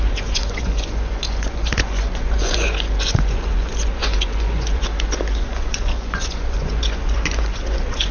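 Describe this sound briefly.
Close-miked eating: two people chewing mouthfuls of rice and chicken curry and working the rice by hand on their plates, with many small clicks throughout. A steady low hum runs underneath.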